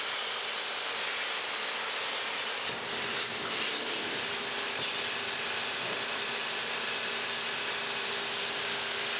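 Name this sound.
plasma cutter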